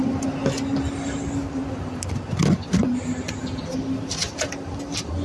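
Thuds of hands and feet on a concrete driveway during a burpee: two loud thuds close together about halfway through, then a few lighter taps. A faint steady hum runs underneath.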